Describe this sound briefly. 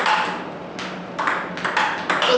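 Table tennis balls being hit by paddles and bouncing on the table in a multiball drill.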